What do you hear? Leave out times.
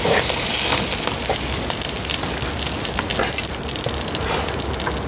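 Fat and meat juices sizzling on a hot grill grate.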